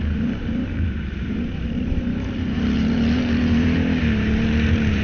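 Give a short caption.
Racing quad bike's engine running hard from a camera mounted on the machine. Its pitch rises and falls again and again as the rider opens and shuts the throttle over the dirt course.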